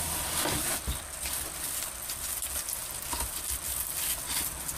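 Wire-edged ribbon rustling and crinkling as loops are pressed and gathered on a wooden bow-making board, with a few soft knocks of handling.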